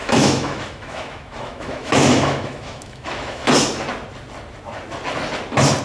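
Kicks smacking into a partner's padded gloves: four sharp slaps about every one and a half to two seconds, each with a short echo in the room.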